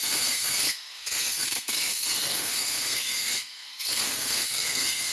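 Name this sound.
angle grinder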